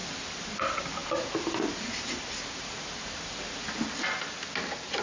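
Light plastic knocks and clicks from handling an essential-oil diffuser on a countertop. The loudest knock, with a short ring, comes about half a second in, followed by a few more, then quieter clicks near the end as its power adapter is pushed into a wall socket.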